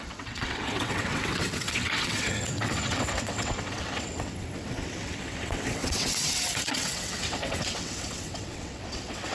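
Downhill mountain bike ridden over a dirt trail: tyres scrubbing and crunching on dirt and roots, with sharp clacks as the bike rattles over bumps, loudest about one and a half seconds in and again around six and a half seconds in.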